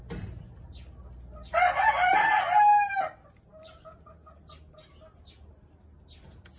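A rooster crows once, a pitched call of about a second and a half starting about one and a half seconds in, over a low steady hum that stops as the crow begins.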